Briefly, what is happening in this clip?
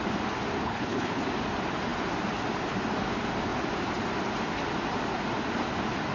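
Steady rain, an even hiss with a few faint drip ticks here and there.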